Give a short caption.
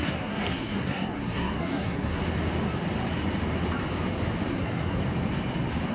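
A Class 66 diesel-electric locomotive, with an EMD two-stroke V12, passes hauling empty container flat wagons.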